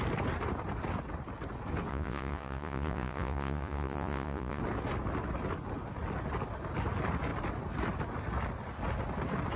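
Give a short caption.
Wind noise on a microphone held out of a moving Indian Railways passenger coach, over the steady running noise of the train on the track.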